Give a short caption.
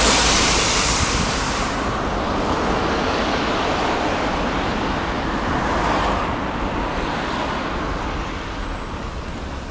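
Street traffic on a rain-wet road.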